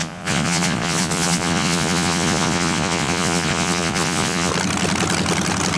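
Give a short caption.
Streamliner C-16's inline 16-cylinder engine, made from two Buick straight-eights joined end to end, idling loudly, its pitch rising and falling slightly.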